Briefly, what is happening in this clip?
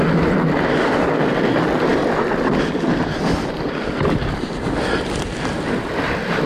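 Fat bike being ridden along a forest trail: steady rolling tyre noise and rattling of the bike.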